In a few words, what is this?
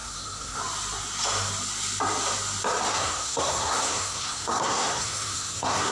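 stirring pan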